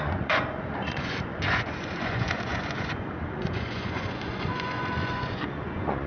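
Steady rumble of wind and distant city traffic heard from high up on a rooftop, with a couple of brief knocks from handling the phone near the start and a short steady tone about four and a half seconds in.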